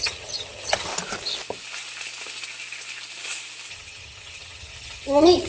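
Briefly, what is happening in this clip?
Food sizzling in a pan on a kitchen stove, with scattered clinks of utensils.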